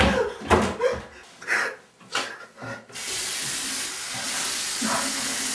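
Bathroom sink tap turned on about halfway through, water running steadily into the basin with an even hiss. Before it come a few scattered knocks and movement sounds.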